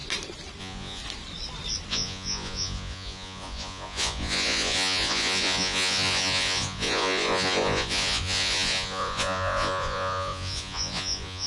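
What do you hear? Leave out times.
Chickens clucking.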